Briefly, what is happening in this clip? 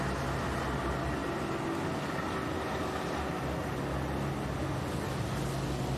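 Tram running with a steady low hum and a rushing noise, the pitch unchanging.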